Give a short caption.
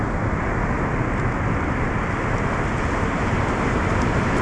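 Surf breaking and washing up a sandy beach: a steady rush of noise that slowly swells and eases, with wind rumbling on the microphone.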